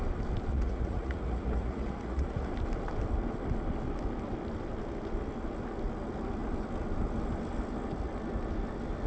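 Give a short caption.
Wind buffeting the microphone while riding a fat-tyre e-bike: a steady, rough low rumble, along with the bike's road noise.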